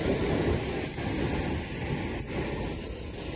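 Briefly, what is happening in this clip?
Wind buffeting the microphone over rushing, splashing sea water: a steady, rough noise that swells and dips.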